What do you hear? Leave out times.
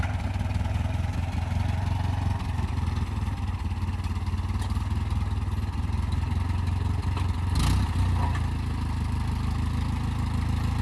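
Old farm tractor's engine running steadily as it moves a pine log held in its front-end loader.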